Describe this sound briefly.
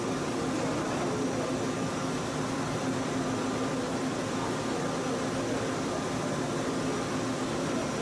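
CNC milling machine running, a small end mill finish-cutting a metal mold cavity: a steady mechanical whir with a constant hum and a faint high whine from the spindle.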